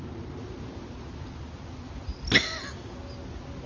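A woman's short, strained throat sound, a brief pitched gulp or whimper about two and a half seconds in, as she forces down a large capsule with a drink. Faint steady background noise otherwise.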